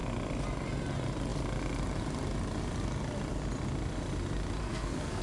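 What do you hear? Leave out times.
Steady outdoor background noise with a heavy low rumble, like street traffic, with no distinct events.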